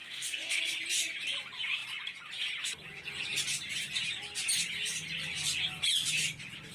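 A flock of small aviary birds, budgerigars and finches, chattering and chirping continuously with many overlapping short calls. About two and a half seconds in, a low steady hum joins underneath.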